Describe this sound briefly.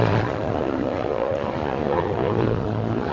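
Helicopter flying overhead: a steady drone with a low hum.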